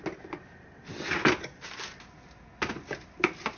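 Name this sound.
drill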